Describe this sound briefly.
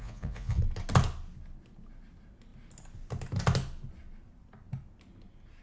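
Typing on a computer keyboard.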